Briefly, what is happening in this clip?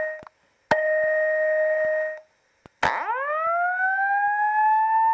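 Wheelock speaker-strobe's speaker, driven straight from a stereo, sounding the alert tones of an evacuation message.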